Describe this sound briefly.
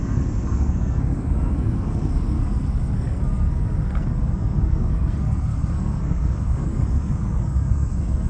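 Steady low rumble of wind on the microphone, with a faint high insect buzz running over it.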